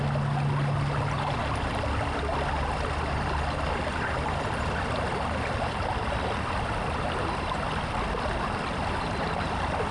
TaoMi River, 桃米里 Nantou County - Next to the stream
Bird calls, Stream sound
Zoom H2n MS+XY